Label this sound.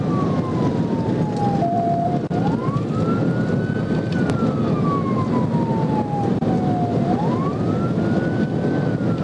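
police siren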